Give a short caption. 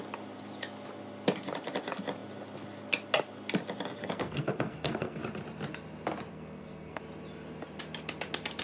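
Wooden rolling pin knocking and rolling on a round board as chapati dough is rolled out thin, in scattered clicks and taps.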